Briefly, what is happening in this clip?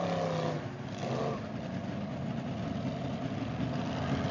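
Ford F-350 mega mud truck's engine revving hard through its bull horn exhaust stacks as it churns through a mud pit, with mud and water spraying off its tires.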